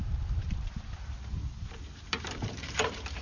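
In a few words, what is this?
hand tools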